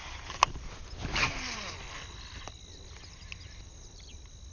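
Cast and retrieve with a baitcasting rod and reel: a sharp click about half a second in, then a short rushing burst about a second later, then quiet outdoor ambience with a faint steady high tone while the line is reeled in.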